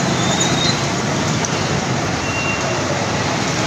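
Steady street traffic noise, with a couple of short, faint horn toots.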